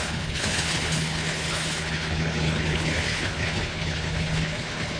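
A steady low motor hum under a constant hiss.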